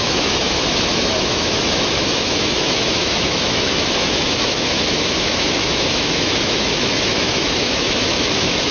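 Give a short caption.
The Rhine Falls: a large river waterfall crashing over rock outcrops, a loud, steady rush of water with no let-up.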